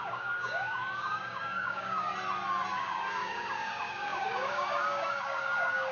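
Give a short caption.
Several emergency vehicle sirens wailing at once, their pitches rising and falling out of step with one another, over a steady low rumble of truck engines.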